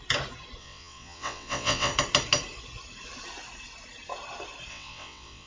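A metal spoon stirring egg mixture in an earthenware ttukbaegi pot and clicking against the pot: a single click, then a quick run of about seven clicks in about a second, and one softer knock later. The eggs are being stirred as they begin to heat and set.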